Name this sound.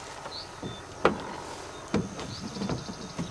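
insects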